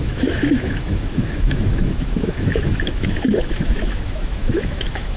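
Water slapping and gurgling against an inflatable boat, with irregular soft knocks and thin clicks.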